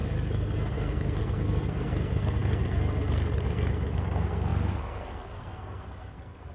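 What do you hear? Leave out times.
Piston engine and propeller of a V-tail Beechcraft Bonanza taxiing close by: a steady low drone that grows louder.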